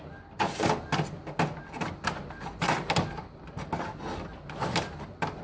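Irregular light clicks and knocks of the plastic parts of an opened Epson XP-342 inkjet printer being handled and pushed aside.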